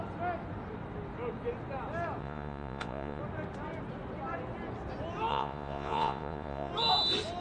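Lacrosse players shouting short calls to one another across the field. There is a single sharp click about three seconds in, and a short, shrill whistle blast from a coach about seven seconds in, signalling the next phase of the drill.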